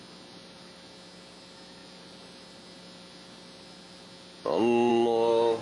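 Steady faint electrical hum from the mosque's loudspeaker system during the silent part of the prayer. About four and a half seconds in, a man's voice chants a drawn-out takbir over the loudspeakers for about a second.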